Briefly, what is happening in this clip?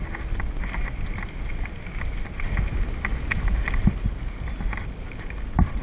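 Wind and rolling rumble on a bike-mounted camera's microphone riding over gravel.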